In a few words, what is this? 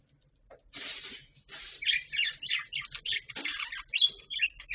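budgerigar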